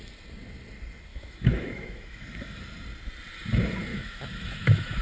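Underwater water noise: a low hiss with muffled whooshing surges about one and a half and four seconds in, and a sharp knock near the end.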